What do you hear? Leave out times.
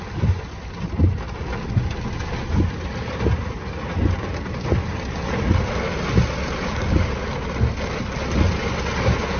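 Steady rain falling during a thunderstorm.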